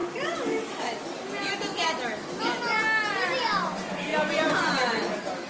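A young child's excited, high-pitched voice: wordless squeals and exclamations that sweep up and down in pitch, several in a row.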